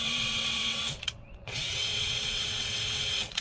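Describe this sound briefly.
Cordless drill boring screw holes into a boat's rail.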